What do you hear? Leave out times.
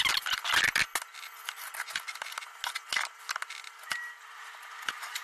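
Chef's knife cutting butternut squash into fry-sized sticks.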